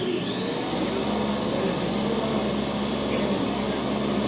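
Small electric food processor with a stainless bowl running steadily while chopping pesto ingredients. Its motor whine dips briefly near the beginning and then recovers.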